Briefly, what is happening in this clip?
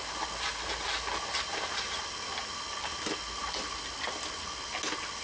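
Dog eating.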